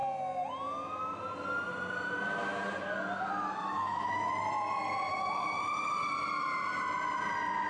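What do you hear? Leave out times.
Fire apparatus diesel engines running steadily at the station.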